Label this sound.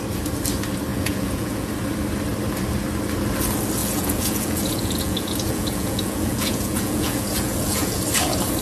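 frying oil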